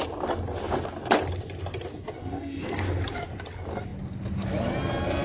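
Toy garbage trucks being worked by hand: irregular plastic clicks and rattles with one sharp click. About a second before the end a steady whirring tone starts.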